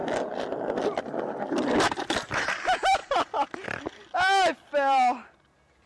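Skateboard wheels rolling loudly over rough, cracked asphalt for about two seconds, followed by a few sharp knocks. Then a person gives two loud, drawn-out cries near the end.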